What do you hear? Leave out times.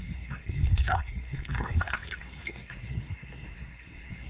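River water sloshing and dripping at the side of a boat as a large flathead catfish is held in the water and released, with small plinks of falling drops. A steady high whine sits underneath.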